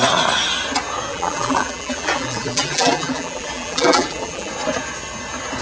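Baby snoring softly in its sleep during the first couple of seconds, with a few sharp clicks, the loudest about four seconds in.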